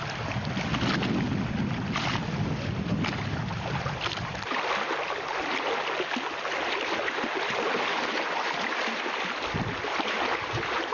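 Wind buffeting the microphone with a low rumble, over a steady rush of wind and waves on the lake shore; the rumble drops away about four and a half seconds in, leaving the steady rush.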